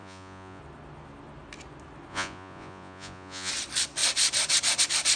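A Harley-Davidson Sportster rear disc brake pad is rubbed back and forth on a sheet of sandpaper to clean up its friction face. There is a single click about two seconds in, and then a quick run of scraping strokes, about six a second, begins a little past halfway.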